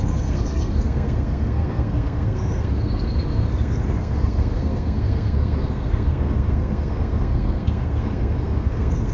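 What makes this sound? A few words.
ambient noise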